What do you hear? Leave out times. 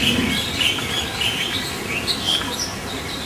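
Small birds chirping and twittering steadily.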